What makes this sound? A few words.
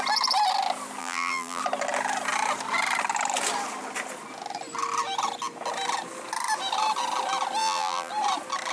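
sandhill crane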